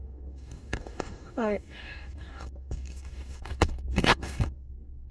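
Sharp clicks and knocks of someone climbing into a car and handling its door and fittings, the loudest cluster about three and a half to four and a half seconds in, over a steady low hum in the cabin.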